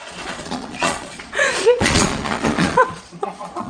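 A curtain rail being wrenched off the wall by hand, the curtain fabric rustling, with one loud bang about two seconds in. Brief laughter in between.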